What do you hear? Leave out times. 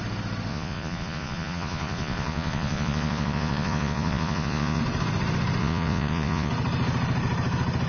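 Single-cylinder diesel engine of a Rusich T-12 mini tractor running while the tractor pushes snow with its front blade.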